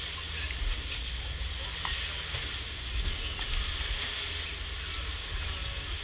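Wind buffeting the microphone with a deep rumble, over the rushing hiss of the churning wake and waves behind a catamaran sailing fast in big waves, swelling in a few brief surges.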